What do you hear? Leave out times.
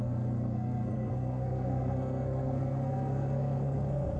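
Motorcycle engine running at a steady cruising speed, heard from a camera mounted on the moving bike, with wind rumbling on the microphone.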